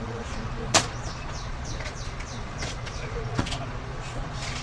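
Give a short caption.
Small metal hardware being handled on a workbench: scattered light clicks and clinks.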